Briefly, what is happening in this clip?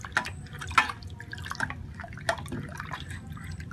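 A plastic spoon stirring liquid in a metal pot: irregular sloshing and splashing, with many light clicks of the spoon against the pot.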